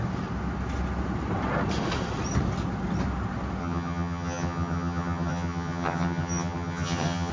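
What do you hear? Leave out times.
A work boat's engine running steadily under way, with water rushing along the hull and scattered sharp knocks and clatters from gear on deck.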